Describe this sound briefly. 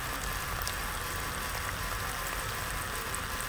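A steady stream of water from a toy-sized, motor-driven model pump splashing onto wet soil and into a muddy puddle, with a steady higher hum running underneath.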